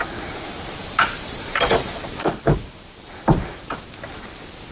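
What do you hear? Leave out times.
Irwin bench vise being handled at its swivel base, its steel lock handles clicking and clanking against the vise body.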